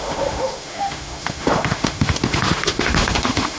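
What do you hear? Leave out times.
A mustang filly's hooves beating on loose dirt arena footing as she gallops and plays.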